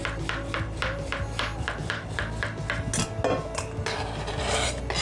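Kitchen knife chopping a cucumber into rounds on a plastic cutting board, about four cuts a second. About three seconds in, the chopping stops and the slices are slid off the board into a stainless steel mesh colander with a scraping rustle.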